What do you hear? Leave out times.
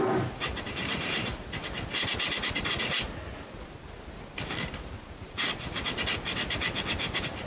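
Felt-tip marker scribbling on paper in quick back-and-forth strokes, in several spells with short pauses between.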